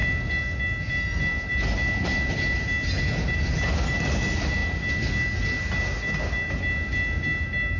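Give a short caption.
Multilevel autorack freight cars rolling past, with a steady rumble of steel wheels on rail and occasional clacks.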